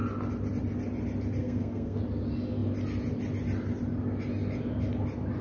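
Green felt-tip sketch pen scratching across paper as leaves are coloured in, in quick back-and-forth strokes. Two runs of strokes: one at the start and another about two and a half seconds in, with a steady low hum underneath.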